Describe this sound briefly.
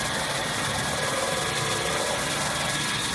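Toilet-roll cutting machine running.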